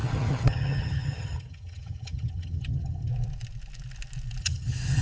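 A brief loud rush of churning, spraying water cuts off under a second in. It gives way to underwater ambience: a deep rumble with a faint steady hum and scattered clicks and ticks, swelling briefly near the end.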